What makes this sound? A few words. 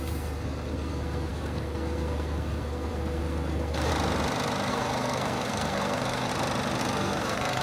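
truck engine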